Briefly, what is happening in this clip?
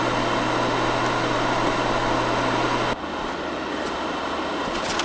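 Food dehydrator's fan running steadily with a low hum.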